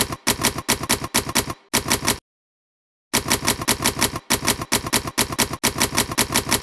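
Manual typewriter keys striking in quick runs of clicks, word by word, with a pause of about a second midway. The clicks stop just before the end.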